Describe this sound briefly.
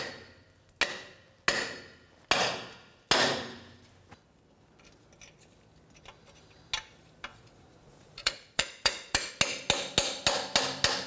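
Hammer blows on a flat steel bar set against the rusted exhaust flange joint, knocking the rear catalytic converter loose from the flex pipe.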